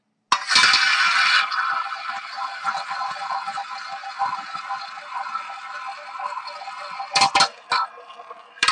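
A small tabletop roulette wheel spinning: the ball is launched about half a second in and rolls around the track with a steady rattle that slowly fades, then a few sharp clicks near the end as it drops into a pocket.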